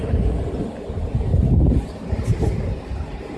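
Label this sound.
cup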